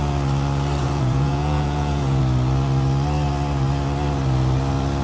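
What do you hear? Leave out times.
Small gas engine of a handheld straight-shaft lawn edger running at high speed, its pitch dipping briefly a few times as it works.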